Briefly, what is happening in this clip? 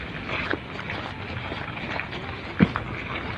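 Footsteps scuffing on a slushy, snow-covered sidewalk over faint street noise.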